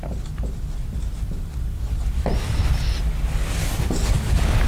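Dry-erase marker writing on a whiteboard: faint scratchy strokes and small taps, with a brief high squeak about two and a half seconds in.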